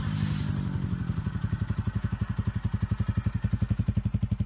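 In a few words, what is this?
motorcycle engine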